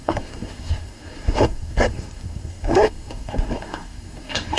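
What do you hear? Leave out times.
Key rattling and turning in an interior door's lock and the latch clicking: a string of separate metallic clicks and knocks.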